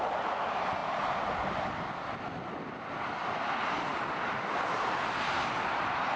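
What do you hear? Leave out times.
Road traffic going by at speed: lorries and cars passing close below, a steady rush of tyre and engine noise that swells and eases as each vehicle passes.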